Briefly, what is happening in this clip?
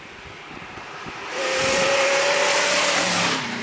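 1969 Plymouth Barracuda fastback's V8 engine at full throttle, growing louder as the car approaches.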